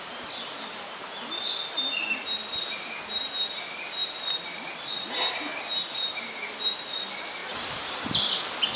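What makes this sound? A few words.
flycatcher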